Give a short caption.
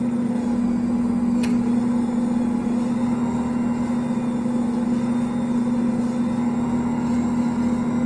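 Ankarsrum Assistent stand mixer running steadily with its dough hook, the motor turning the stainless bowl as bread dough is kneaded: a steady low hum.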